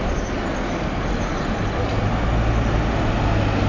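Slow street traffic: car and van engines running at low speed close by, a steady low hum with road noise that grows slightly louder.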